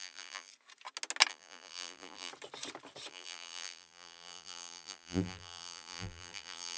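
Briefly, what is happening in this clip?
Scattered knocks and clatter of tools and a bench vise on a wooden workbench.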